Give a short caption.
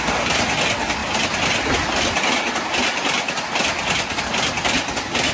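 Express passenger train behind a WAP7 electric locomotive passing at speed, about 90 km/h.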